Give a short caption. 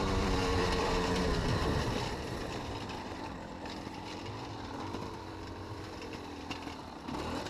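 Enduro motorcycle engine heard from on board while racing, revving up and down through the gears.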